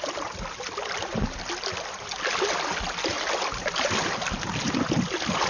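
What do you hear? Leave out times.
Lake water lapping and splashing against a small inflatable fishing boat, with wind on the microphone.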